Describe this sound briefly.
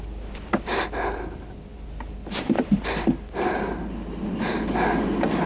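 Scattered knocks, creaks and footsteps on bare wooden floorboards as a boy moves about a small room.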